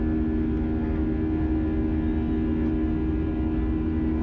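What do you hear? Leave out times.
Airbus A320-200 cabin noise during the climb after takeoff: the jet engines at climb power and the airflow give a steady low rumble with a constant hum.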